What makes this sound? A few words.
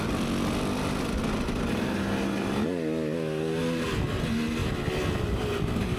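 motorcycle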